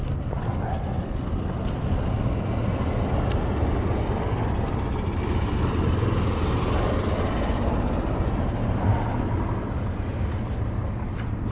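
Shopping cart rolling over parking-lot asphalt: a steady rumbling rattle of its wheels and wire basket, with vehicle noise swelling in the middle and easing off near the end.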